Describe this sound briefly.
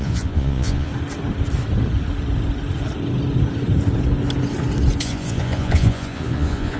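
A vehicle engine idling steadily, a constant low rumble with a steady hum, with scattered light clicks over it.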